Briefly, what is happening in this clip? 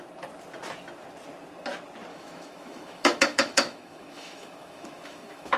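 A spatula stirring and scraping ground beef, kielbasa and onions in a stainless steel skillet, with light clicks against the pan.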